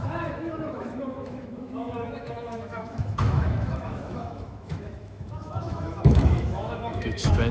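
Players' voices calling and shouting across an indoor five-a-side pitch, echoing in a large hall, with a few dull thuds of a football being kicked, the loudest late on.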